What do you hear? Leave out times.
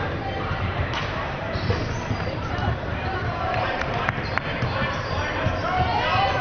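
A basketball being dribbled on a hardwood gym floor during live play, with players and spectators calling out and talking, echoing through a large hall.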